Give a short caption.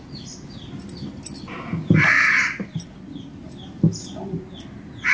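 Crows cawing.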